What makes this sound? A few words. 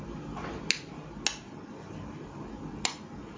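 click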